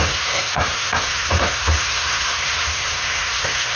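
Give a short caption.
Minced beef sizzling in olive oil in a nonstick frying pan, the sizzle growing steadily louder. A wooden spatula scrapes and taps against the pan a few times.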